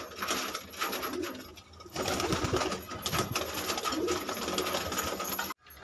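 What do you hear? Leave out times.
Domestic pigeons cooing in a loft.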